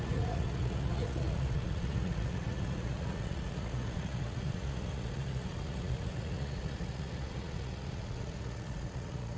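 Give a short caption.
Diesel tractor engines running close by as a convoy of tractors drives past, loud and steady.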